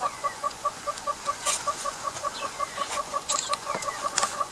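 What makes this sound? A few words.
bird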